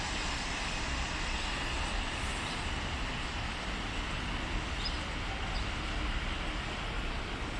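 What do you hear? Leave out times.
A vehicle passing on the wet road.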